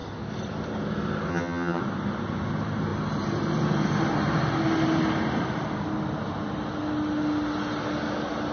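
Rebuilt Volkswagen Gol 1.0 EA111 four-cylinder engine running at idle, steady with small shifts in engine speed.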